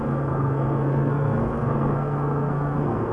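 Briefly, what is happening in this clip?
All-terrain vehicle engine running at a steady low trail speed, a continuous drone whose pitch shifts slightly a few times.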